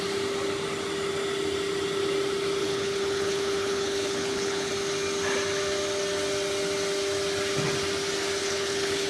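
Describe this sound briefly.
Philicam F2-9 CNC nesting router's spindle running at speed while it cuts a laminated wood-grain panel: a steady high whine over a constant rushing noise.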